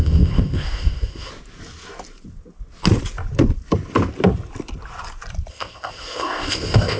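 Rustling and rubbing as a person shifts about in a small boat, then a quick series of sharp knocks and taps as a caught snakehead is handled against the boat's hull and gear.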